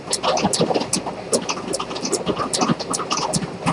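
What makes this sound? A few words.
pocket watch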